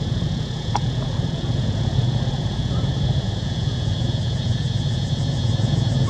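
Steady low hum of an idling engine, with a constant high insect drone over it and a single sharp click about half a second in.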